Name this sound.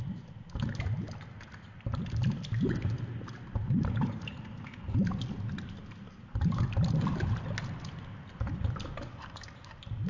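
underwater camera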